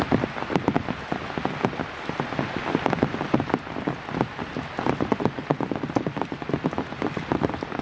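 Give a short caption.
Steady rain falling on wet ground, vegetation and a concrete path, with many separate drop impacts heard close by.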